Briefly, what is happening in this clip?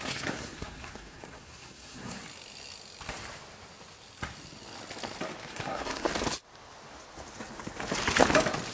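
Mountain bike riding over a dirt and leaf-litter forest trail: tyres rolling on the ground with irregular rattles and clicks from the bike, rising and falling as the rider passes.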